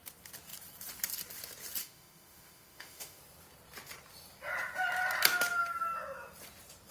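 A rooster crows once: a single crow about two seconds long, starting about halfway through and dropping in pitch at the end. Before it come a few clicks and crinkles from handling plastic sheeting and a roll of duct tape.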